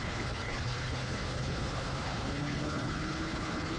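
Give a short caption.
Rotax Junior Max kart's 125cc single-cylinder two-stroke engine, heard from onboard, revving up in long rising sweeps and dropping back again and again as the kart accelerates along the straights and lifts off for the corners.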